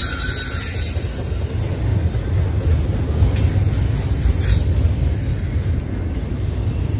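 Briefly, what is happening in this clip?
Double-stack intermodal container train rolling past at close range: a steady rumble of steel wheels and well cars on the rails.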